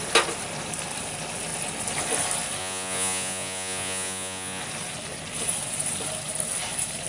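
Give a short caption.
A chicken gizzard and liver curry with potatoes sizzles steadily in oil in a nonstick wok while a silicone spatula stirs it, with a few light clicks from the spatula against the pan.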